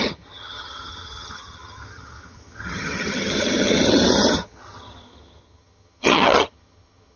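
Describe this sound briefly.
Snake hissing.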